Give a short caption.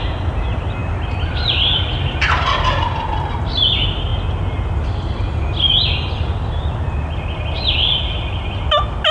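Wild turkey gobbling.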